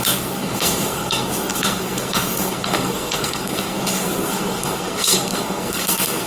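Screwdriver turning a long screw out of a Makita angle grinder's plastic housing: faint light clicks, about two a second at first, then a few scattered ones near the end.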